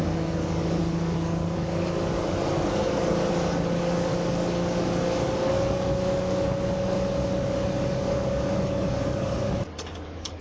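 Motorboat engine running steadily at cruising speed, a droning engine tone over the rush of wind and churning water. The sound cuts off abruptly about nine and a half seconds in, leaving a quieter background with a few light clicks.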